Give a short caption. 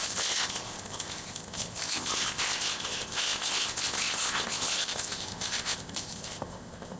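Thin foil wrapper crinkling and tearing as it is peeled off a chocolate egg.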